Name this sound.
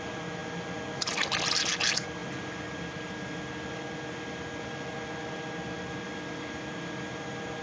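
air vent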